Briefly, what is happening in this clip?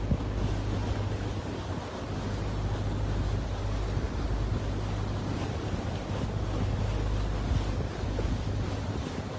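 Passenger ferry boat under way: its engine drones steadily while water rushes and splashes along the hull, and wind buffets the microphone.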